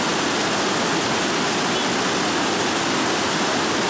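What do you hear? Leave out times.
Floodwater from a lake's open spillway sluice gates rushing and churning past the concrete gate piers: a loud, steady rush of turbulent water.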